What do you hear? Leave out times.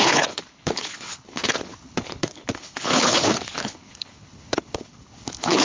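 A cardboard shipping box being opened by hand: packing tape peeled and cut, and cardboard flaps pulled and rubbed.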